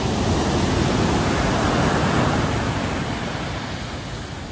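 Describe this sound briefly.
Sea surf.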